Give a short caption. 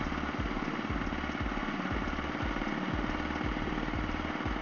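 Diesel engines of a two-wheel walking tractor and a Kubota combine harvester running together.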